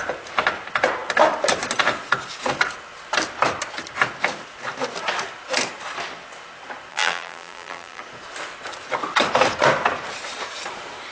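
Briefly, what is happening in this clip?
Irregular clicks, knocks and rattles of a 1948 Chevrolet's instrument cluster being worked loose by hand and pulled forward out of the dash.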